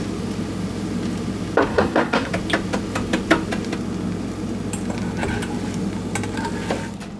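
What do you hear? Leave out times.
Tempura batter drops frying in hot oil with a faint steady sizzle and a few sharp clicks.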